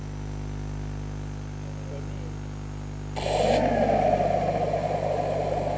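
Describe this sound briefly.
A steady electrical hum.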